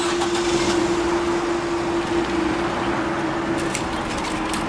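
Level crossing audible alarm sounding one steady tone as the barriers rise, over the hum of road traffic.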